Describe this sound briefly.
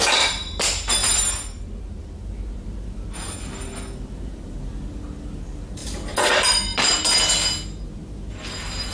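Kitchenware clattering and clinking with a metallic ring.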